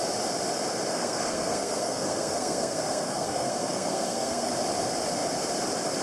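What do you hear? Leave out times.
Ocean surf from a hurricane swell breaking and washing up the beach: a steady rush of white water.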